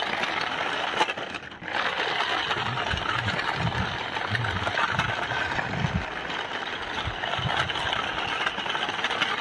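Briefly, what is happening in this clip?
Small toy RC cement mixer truck driving over rough, gritty concrete: its plastic wheels and battery drive motor make a steady rattling, crunching whir.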